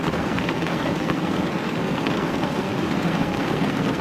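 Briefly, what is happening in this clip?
Steady rain hitting a glass window pane: an even hiss dotted with many small drop ticks.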